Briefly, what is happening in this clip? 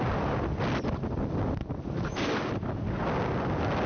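Loud, steady wind buffeting the microphone, with water rushing and spraying past an inflatable banana boat being towed at speed over the sea.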